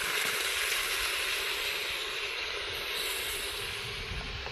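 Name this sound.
sizzling pot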